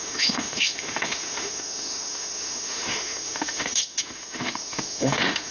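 A plastic basket trap knocks and rattles sharply in three short clusters, loudest near the end, as a young monkey is lifted out of it. A steady high buzz of insects runs underneath.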